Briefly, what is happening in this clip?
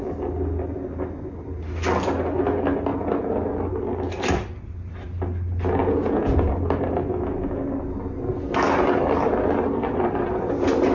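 A small plastic ball rolling and rattling around the channel of a plastic ball-track cat toy as a cat bats it with its paws. A few sharper knocks come as the ball or paw strikes the plastic.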